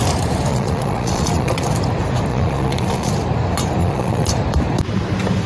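Metal tongs scraping and clinking against a lidded metal bread pan as smouldering dung embers are cleared off it. A few sharp clinks come about three and a half to four and a half seconds in, over a steady low rush.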